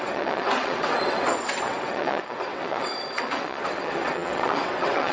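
Face-mask production machinery running: a steady mechanical clatter broken by sharp clicks about once a second, with brief high thin tones now and then.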